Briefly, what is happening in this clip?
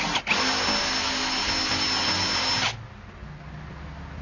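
Electric drill with a step drill bit boring the centre hole of a clamped wooden pulley blank. Short trigger bursts come first.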